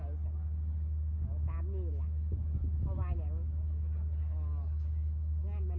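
A steady low rumble, like a running motor or engine, with short stretches of voices talking over it.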